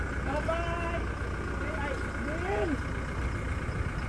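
A car engine idling steadily, its low hum running under faint voices.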